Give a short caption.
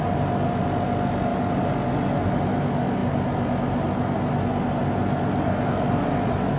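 Steady running noise of a car being driven, an even rumble with a constant hum and no change in speed.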